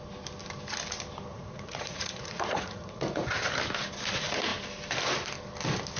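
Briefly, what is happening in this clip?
Clear plastic sleeve crinkling and card packaging rustling as they are handled, in short spells with quieter pauses between, along with a few light clicks and knocks.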